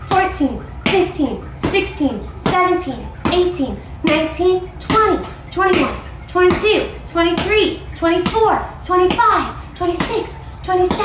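A woman counting aloud in a steady rhythm toward thirty, about one number a second.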